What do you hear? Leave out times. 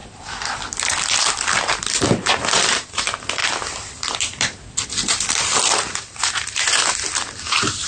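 Clear plastic stickers and their plastic bag crinkling as they are handled and sorted by hand, in irregular bursts of rustling.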